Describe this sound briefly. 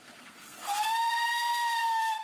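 Steam locomotive No. 346 hissing steam from its cylinder cocks as it approaches.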